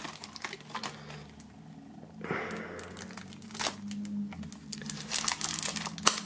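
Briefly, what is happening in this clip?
Plastic shrink-wrap on a CD jewel case being slit with a knife and pulled off.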